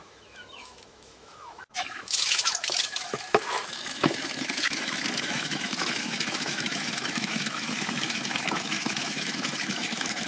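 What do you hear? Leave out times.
Farmyard poultry clucking and calling in short, scattered calls.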